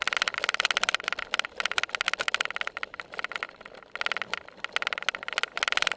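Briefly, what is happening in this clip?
Cyclocross bike ridden fast over bumpy grass, heard from a seat-mounted camera: constant rapid rattling and knocking from the bike and camera mount, with tyre and wind noise and a steady high tone underneath.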